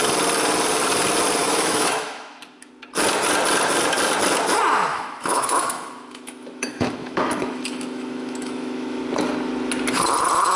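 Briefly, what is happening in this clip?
Impact wrench hammering as it drives a threaded bearing press, drawing a new front wheel bearing into the steering knuckle.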